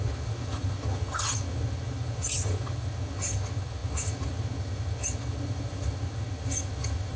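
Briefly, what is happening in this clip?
Scattered sticky crackles and squishes of a slime-coated rubber glove being squeezed, peeled and pulled apart by hand.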